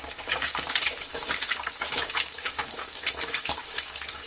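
Two eggs frying in a spoonful of hot oil in a pan, sizzling steadily with a constant fine crackle of spitting oil.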